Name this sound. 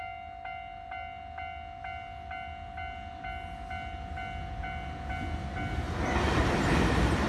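freight train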